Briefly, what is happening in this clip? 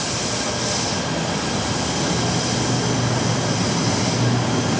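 A KTM Komuter electric commuter train pulling into the station.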